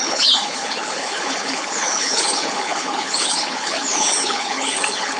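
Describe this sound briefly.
Eurasian penduline tits calling.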